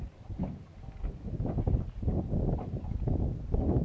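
Wind buffeting the microphone on an open boat: irregular low rumbling gusts that rise and fall every second or so.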